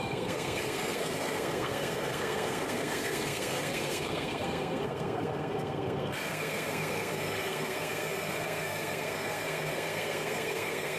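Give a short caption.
A metal lathe spins a cast-iron car brake disc while the cutting tool faces (resurfaces) its rough braking surface. There is a steady machine hum, with a high metallic squeal from the cut that wavers in pitch at times.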